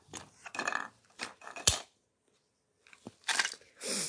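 Wooden and plastic toys being handled and knocked together on a rug: a string of light clicks and knocks, a sharper knock about two seconds in, then a couple of rustles near the end.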